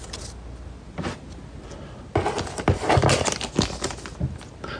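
Foil booster-pack wrapper crinkling and crackling as it is handled, in irregular bursts of rustle and sharp clicks starting about two seconds in.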